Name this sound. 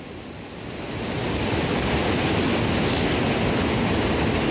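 river rapids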